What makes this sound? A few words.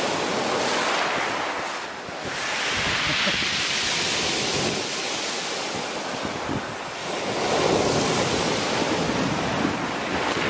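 ocean waves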